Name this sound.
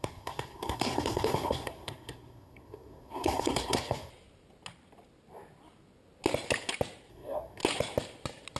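paintball marker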